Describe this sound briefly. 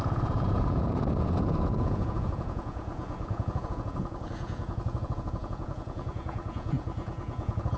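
Royal Enfield Thunderbird 500's single-cylinder engine running under way.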